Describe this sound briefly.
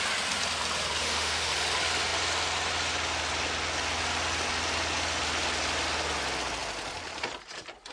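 A motor vehicle engine running with a steady low rumble and hiss.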